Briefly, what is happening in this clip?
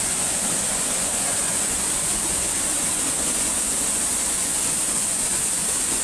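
Steady rushing water of a waterfall and its stream, a continuous hiss with a strong high-pitched edge.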